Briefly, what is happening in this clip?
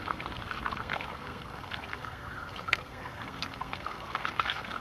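Small wind-driven ripples lapping and splashing at the water's surface right by the microphone, a continuous crackle of many little water sounds.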